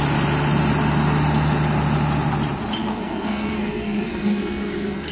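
Large goods truck's diesel engine running as the truck pulls away. Its steady low note is loud at first, then drops and quietens about halfway through.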